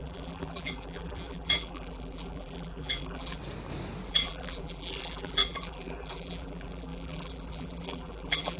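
Glass mixing bowl clinking as a hand kneads a moist corn kebab mixture inside it: about eight light, bright clinks, irregularly spaced, a second or so apart.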